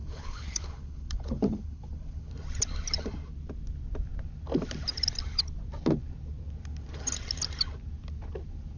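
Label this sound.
water lapping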